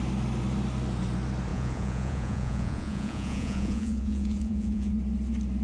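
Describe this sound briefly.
Mini excavator's diesel engine running steadily.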